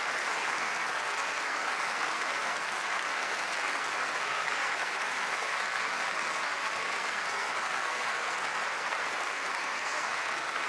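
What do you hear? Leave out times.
Large audience applauding steadily.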